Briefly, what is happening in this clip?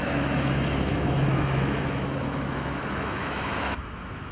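Outdoor street ambience in falling snow.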